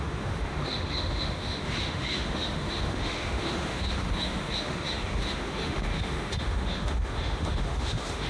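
A bird calling a long, even series of short, high notes, about three a second.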